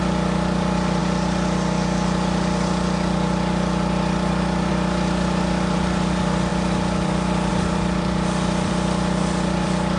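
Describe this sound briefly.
Pressure washer engine running steadily at constant speed throughout, a strong even hum with no change in pitch, while the wand sprays water onto the house.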